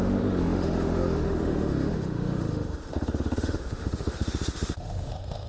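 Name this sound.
motorcycle engine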